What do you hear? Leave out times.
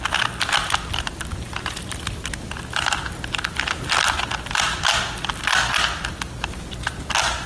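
A 3x3 and a 4x4 puzzle cube being turned by hand at once: quick, irregular plastic clicking and clacking of the layers, in runs of rapid turns broken by short pauses.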